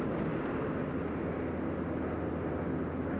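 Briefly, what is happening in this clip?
Steady low drone of the lake freighter Algoma Strongfield's diesel engines as the ship passes close by, several hum tones held level, over a rushing hiss that swells a few times.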